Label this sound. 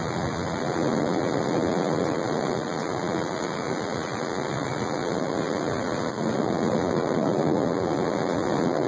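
rain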